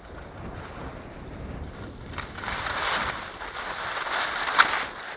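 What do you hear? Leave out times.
Skis scraping and carving over crisp, crunchy snow, with wind buffeting the microphone.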